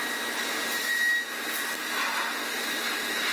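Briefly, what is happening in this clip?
Leifeld PNC 106 CNC metal-spinning lathe running: a loud, steady whir with a high steady whine over it, and a few brief knocks.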